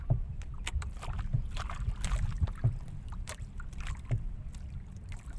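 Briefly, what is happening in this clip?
Small waves lapping and splashing against the hull of a drifting outrigger boat, with many short irregular slaps.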